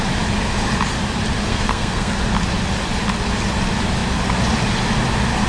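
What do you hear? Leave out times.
Steady static noise with a low hum running under a TV sports broadcast, a fault in the recording.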